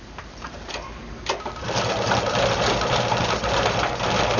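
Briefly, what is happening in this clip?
A few sharp clicks.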